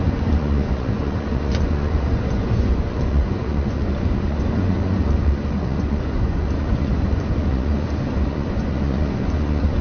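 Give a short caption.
Steady road and engine rumble heard from inside a moving car's cabin on a highway, mostly deep tyre and engine noise.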